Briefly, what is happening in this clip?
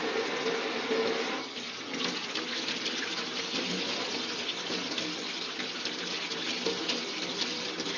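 Tap water spraying from a faucet and splashing over hands as they rinse salted duck egg yolks.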